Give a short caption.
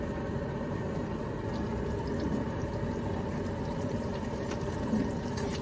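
Steady hum of a running motor.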